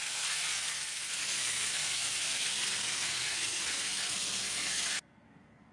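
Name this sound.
frying fish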